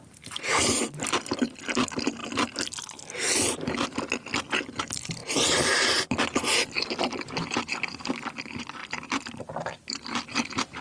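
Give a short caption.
Close-miked eating sounds of black-bean-sauce noodles (jjajangmyeon): several loud slurps spread through, with wet chewing and mouth clicks in between.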